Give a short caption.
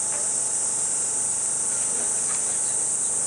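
A steady, high-pitched chorus of cicadas calling without a break.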